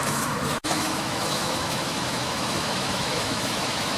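Steady wind noise: an even hiss with no distinct events, broken by a brief dropout less than a second in.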